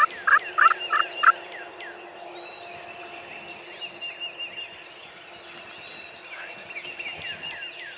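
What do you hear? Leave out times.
Turkey calls.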